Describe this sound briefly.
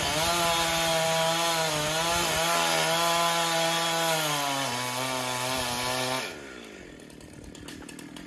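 Powered wood saw cutting, its motor note dipping over and over as the blade loads up in the wood.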